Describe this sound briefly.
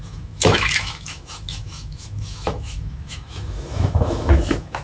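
Pumice stone scrubbing the sole of a wet foot in a basin of water: fast, rasping rubbing strokes.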